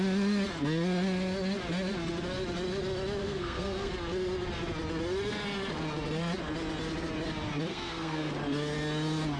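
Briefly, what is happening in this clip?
Husqvarna TC 85 single-cylinder two-stroke dirt bike engine being ridden, its revs climbing and falling with throttle and gear changes.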